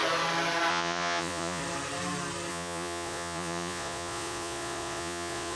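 DJI Mavic 3 Pro drone's propellers spinning up and then running steadily with a humming, whining tone that dips briefly in pitch twice as the motors adjust. About a second in, the sound switches from a camera's shotgun microphone to a laptop's built-in microphone.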